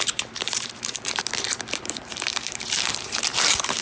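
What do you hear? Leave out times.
Foil wrapper of a trading-card pack crinkling and tearing as it is ripped open by hand, in many quick crackles.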